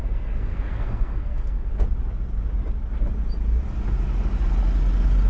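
Engine and road noise of a moving vehicle heard from inside the cab: a steady low drone that grows a little louder after about four seconds, with one light click about two seconds in.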